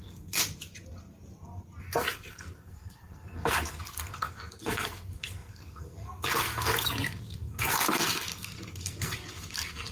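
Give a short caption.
Wet fish being handled in a plastic basket and rinsed in a basin of water: irregular splashes and sloshes, a dozen or so short ones scattered through.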